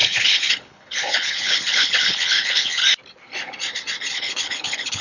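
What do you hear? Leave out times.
Steel chisel back rubbed back and forth on a medium-grit diamond sharpening plate, flattening the back: a scraping hiss in three spells broken by two short pauses, the last spell with quicker, shorter strokes.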